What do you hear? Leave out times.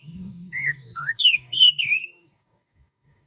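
Oriental magpie-robin singing in bursts of varied whistles mixed with harsh, clicking notes.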